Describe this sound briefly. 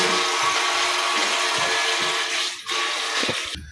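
Kitchen tap running in a steady stream into a stainless-steel sink.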